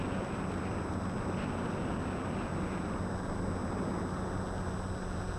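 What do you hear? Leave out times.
Wind rushing over an onboard camera on a Bixler 2 RC plane in flight, mixed with the steady hum of its Turnigy D2826-10 brushless motor and 8x5 pusher propeller.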